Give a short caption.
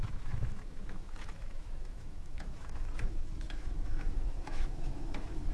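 Scattered light clicks and knocks of camp cooking gear being handled over a low, uneven rumble of wind on the microphone.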